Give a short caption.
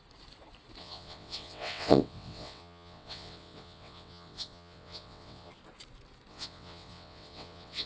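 Close-up eating sounds: chewing braised meat and handling it in its sauce with plastic-gloved hands, sparse wet clicks and smacks.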